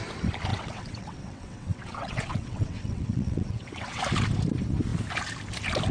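Bare feet wading through shallow muddy water, with irregular splashing and sloshing at each step that grows louder near the end.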